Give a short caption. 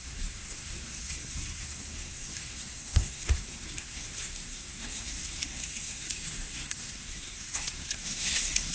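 Pork chops sizzling on a grill grate over a glowing infrared burner: a steady crackling hiss with irregular pops.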